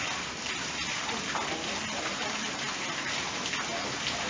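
Steady hiss of falling water with many small patters, even throughout.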